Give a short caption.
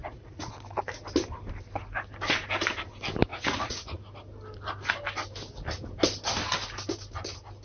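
Two dogs play-wrestling, panting hard in quick breaths with short scuffling noises.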